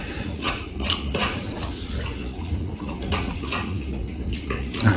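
Eating sounds at a table: scattered light clicks of spoons and chopsticks against plates and bowls, with wet mouth noises of chewing and slurping, over a steady low hum.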